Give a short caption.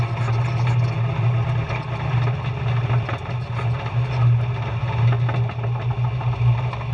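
Oval-track stock car's engine heard from inside the cockpit, running loud and steady with little change in pitch.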